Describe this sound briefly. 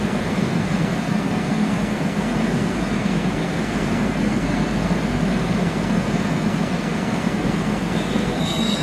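Metro train at a station platform.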